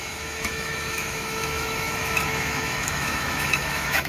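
110-volt electric hoist on a drum loader running steadily, raising the drum carriage along its rails on roller bearings: a steady mechanical hum, with a faint whine that stops about three seconds in.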